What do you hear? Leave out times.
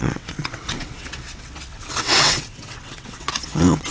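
Pokémon trading cards handled in the hands: cards sliding and tapping against each other as a pack's worth is gathered into a stack, a few short rustles with small clicks between.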